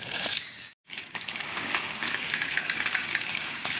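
Plastic toy trains pushed by hand along plastic track: a continuous rattling clatter of wheels and handling, with a brief dead-silent break about half a second in.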